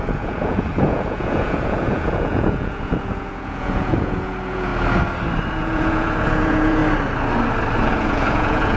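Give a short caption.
The 1999 SkyTrak 10054 telehandler's engine running as the machine drives and steers.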